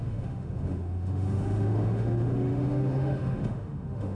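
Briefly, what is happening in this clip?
2008 Honda Civic Si's four-cylinder engine, with an aftermarket header and cat-back exhaust, heard from inside the closed cabin as the car pulls away.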